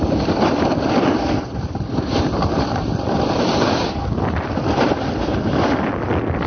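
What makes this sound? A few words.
wind noise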